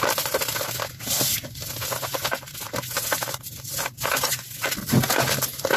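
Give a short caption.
Rubber-gloved hands crushing and grating crumbly slabs of dried cleaning-powder paste on a metal grater, making dense, irregular crunching and crackling in bursts, with crumbs pattering onto metal.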